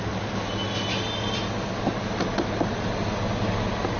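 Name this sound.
plastic packaging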